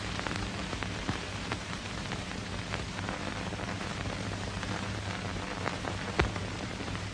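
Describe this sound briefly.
Steady hiss with a few sharp crackles and a low electrical hum underneath: the surface noise of an old film soundtrack.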